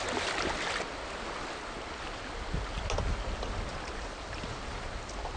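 Steady rush of the Copper River current at the water's edge, with a low rumble coming and going and one sharp knock about two and a half seconds in.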